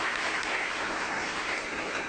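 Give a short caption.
Audience applauding.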